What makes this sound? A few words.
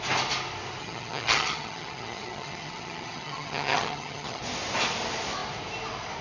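adhesive tape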